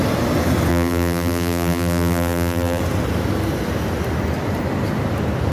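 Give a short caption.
Steady city traffic noise from cars driving along a wide multi-lane avenue.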